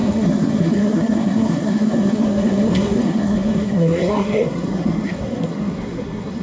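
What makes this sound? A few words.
diesel engine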